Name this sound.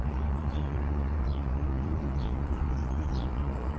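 bird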